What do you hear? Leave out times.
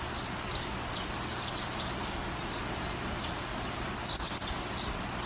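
Birds chirping in the background over a steady low hiss.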